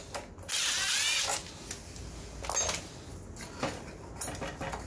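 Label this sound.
power drill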